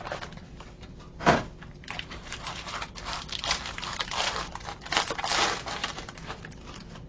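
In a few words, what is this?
plastic wrapper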